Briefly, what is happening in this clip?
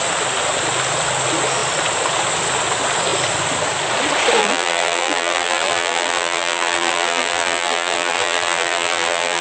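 Shallow creek water flowing over a sandy, stony bed, a steady rush with no pauses.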